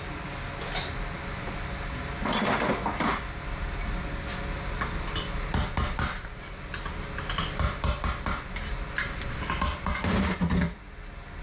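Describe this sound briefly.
Metal knocks and clinks as the oil pump body and gears are knocked out of a Mercedes 722.6 (Chrysler NAG1) automatic transmission and handled.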